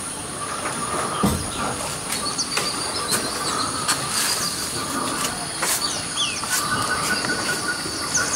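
Forest insects droning steadily at a few different pitches, with short bird chirps and calls scattered through. There is one low thump about one and a half seconds in.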